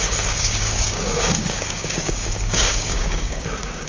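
Footsteps crunching and rustling through dry leaf litter and brush, with a low rumble of movement on the microphone.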